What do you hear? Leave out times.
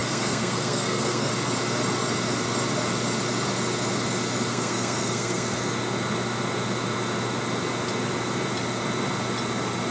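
Monarch engine lathe running steadily, its spindle turning a turbocharger housing in the chuck: a steady machine hum with a couple of faint ticks.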